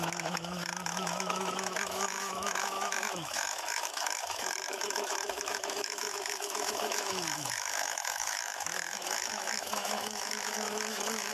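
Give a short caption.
Plastic toy dump truck rolling on its hard plastic wheels over gritty concrete, a continuous rapid clicking rattle.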